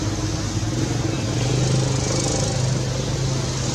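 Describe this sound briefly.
A motor vehicle engine running with a steady low rumble.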